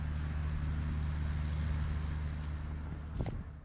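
A 1965 Chevrolet Corvair's air-cooled flat-six engine running steadily as a low drone, with a brief sound about three and a half seconds in. It fades out at the very end.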